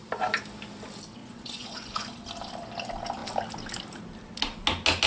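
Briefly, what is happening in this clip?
Ground beef sizzling as it browns in a frying pan.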